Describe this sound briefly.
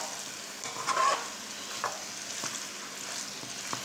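A plastic spaghetti spoon tossing and stirring noodles, chicken and vegetables in a non-stick pan.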